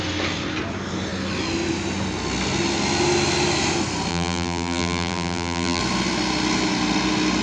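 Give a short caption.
Heavy machinery engine running steadily, likely that of the backhoe loader on site, its pitch wavering slightly.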